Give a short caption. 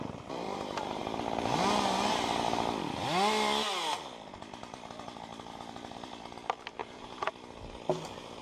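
Top-handle chainsaw cutting through a western hemlock stem at full throttle in several bursts, revving up and dropping back to a lower idle between cuts.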